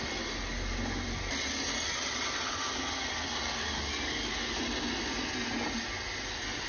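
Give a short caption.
Hornby Dublo Co-Bo model diesel locomotive and its coaches running on the track.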